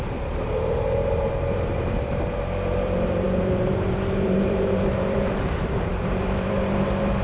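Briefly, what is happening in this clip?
Yamaha XMAX maxi-scooter's single-cylinder engine running on the move, its tone drifting gently up and down with the throttle, over a steady low rumble of wind and road.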